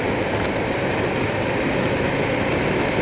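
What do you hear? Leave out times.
Steady wind rush over a motorcycle-mounted camera at road speed, with the motorcycle's engine and tyre noise underneath.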